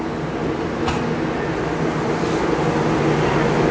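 Steady low mechanical hum made of several held tones over a hiss, with a single click about a second in.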